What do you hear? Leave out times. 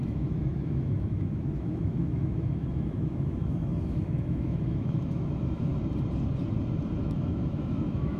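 Steady cabin noise of a Boeing 777-300 in flight, heard from a window seat over the wing: a deep, even rumble of the turbofan engines and airflow, with a few faint steady whine tones above it.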